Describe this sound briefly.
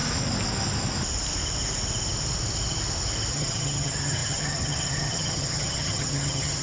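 Steady, high-pitched chorus of forest insects trilling without a break.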